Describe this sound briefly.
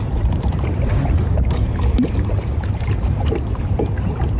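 Paddling a sit-on-top kayak: the paddle blades dip and splash.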